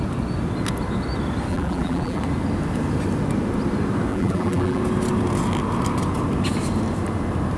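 Steady low outdoor rumble, with a few faint high clicks scattered through it.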